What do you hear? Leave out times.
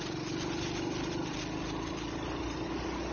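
Small vehicle engine running steadily while riding along a road.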